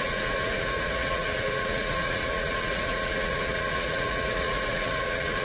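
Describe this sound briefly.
Steady machine hum and hiss with several constant tones, unchanging throughout, heard from a camera underwater inside an aquarium tank.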